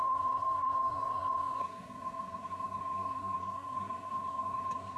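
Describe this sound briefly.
A steady sine-wave test tone of about 1,050 Hz played through the loudspeaker under test, used for SPL measurement.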